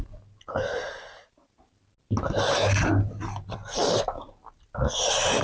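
Close-miked eating sounds: a person chewing a mouthful of rice with hand-mixed side dishes, with wet mouth noises in about five short bursts separated by dead silence.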